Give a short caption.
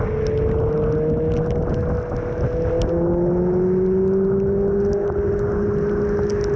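Motorcycle engine running at road speed under heavy wind rush on the helmet-mounted microphone, with tyre hiss from the wet road.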